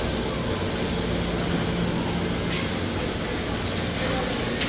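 Steady supermarket background hum and hiss, with one sharp click near the end.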